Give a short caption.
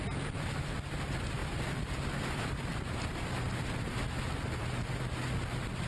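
Motorcycle cruising at steady highway speed: heavy wind rush on the mounted camera's microphone over a steady low engine drone.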